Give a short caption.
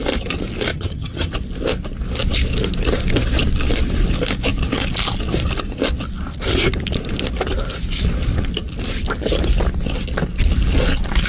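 Close-miked eating: wet chewing and lip smacks on a mouthful of rice and spicy beef stir-fry.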